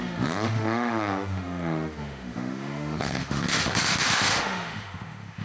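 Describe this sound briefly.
Rally car engines, among them a Peugeot 208 Rally4, revving hard as the cars pass at speed. The pitch climbs and drops over and over as they shift up and down through the gears.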